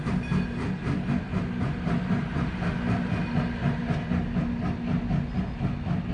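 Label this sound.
train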